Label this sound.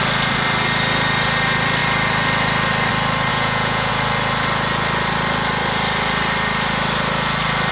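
lawn mower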